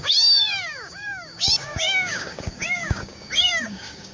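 Cats meowing: about five high-pitched meows, each rising then falling, the first and longest the loudest.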